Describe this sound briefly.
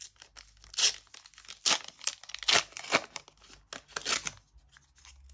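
Wrapper of a Panini trading-card booster pack torn open and crinkled by hand.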